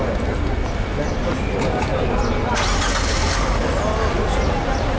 Perugia, Italia - traffic and voice in front of the university
people waiting for the bus, traffic
[XY: smk-h8k -> fr2le]
Perugia, Italy, 21 May 2014, 17:02